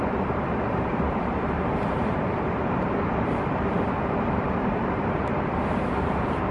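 Steady cabin noise of an Airbus A330 in cruise: an even rush of engine and airflow noise heard from a seat inside the cabin.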